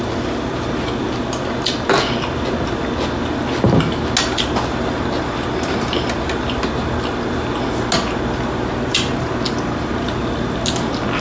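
A person chewing a mouthful of food close to the microphone: soft wet chewing with a handful of short sharp mouth clicks and smacks, the loudest about four and about seven and a half seconds in.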